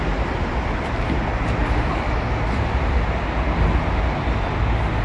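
Steady low rumble of a vehicle engine running, with street traffic noise.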